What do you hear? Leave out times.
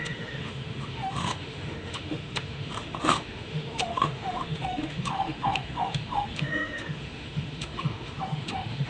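Crisp bites into a raw carrot.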